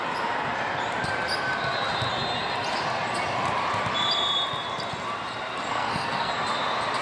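Indoor volleyball game: the ball being hit and bouncing off the floor, with short high squeaks a few times and voices in the background.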